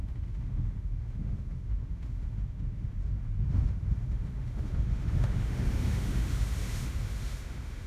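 Low rumble of a vehicle's engine and tyres on a rough dirt track, heard inside the cabin. About halfway through, a hiss of water and wet ground under the tyres swells for a few seconds, then fades.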